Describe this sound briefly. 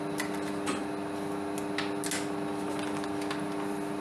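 Industrial leather sewing machine running while stitching a leather strap.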